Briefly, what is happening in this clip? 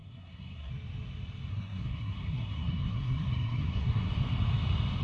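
Concorde's Rolls-Royce/Snecma Olympus 593 turbojet engines: a deep rumble under a high whine of several close tones, growing steadily louder from nothing as the jet noise builds.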